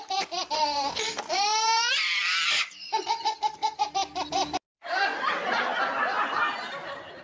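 Rapid, high-pitched laughter in quick even pulses, broken about two seconds in by a short rising squeal. It cuts off abruptly just before five seconds and gives way to a denser, noisier stretch of laughter.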